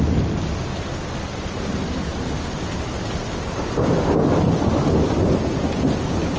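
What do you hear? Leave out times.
Steady rain with thunder.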